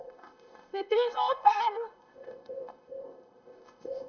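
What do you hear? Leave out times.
Knocks, bumps and scuffs of someone clambering in through a window.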